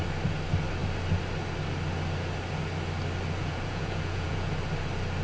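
Shuttle SZ87R6 small-form-factor PC running during its BIOS POST: a steady fan whir over a low hum, with a few faint knocks in the first second and a half.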